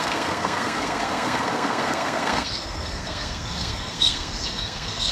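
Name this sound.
stream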